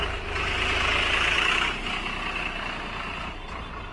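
Tractor diesel engine idling with a steady low hum. A louder rushing noise lies over it for about the first two seconds, then fades.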